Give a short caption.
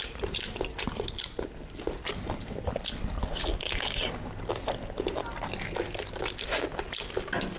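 Close-miked chewing of braised pig's ear, its cartilage crunching in irregular crackles.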